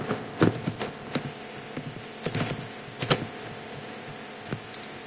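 Computer keyboard typing: irregular clusters of keystrokes, faint, thinning out after about three and a half seconds to a single click near the end.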